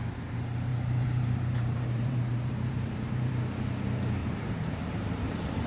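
A steady low engine-like hum, holding one pitch with slight drift, over outdoor background noise.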